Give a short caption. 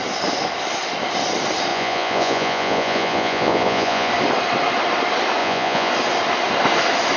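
Electric commuter trains passing on the tracks below, among them a yellow-striped JR Chūō-Sōbu Line train.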